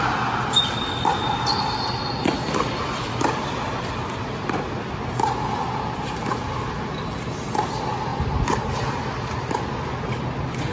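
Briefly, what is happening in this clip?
Pickleball rally.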